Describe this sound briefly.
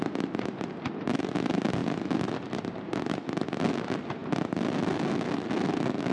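Italian daytime fireworks (diurno) going off.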